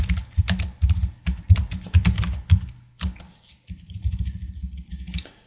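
Typing on a computer keyboard: a quick run of keystrokes with a short break about two and a half seconds in, then softer keystrokes near the end.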